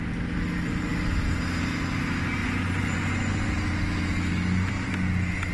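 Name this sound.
vehicle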